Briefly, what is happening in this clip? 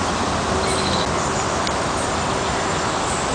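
Steady outdoor background hiss, with a few faint, short, high chirps.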